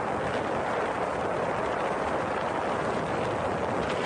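Steady rush of wind buffeting the microphone, mixed with the hiss of water, on a boat running at speed over open sea.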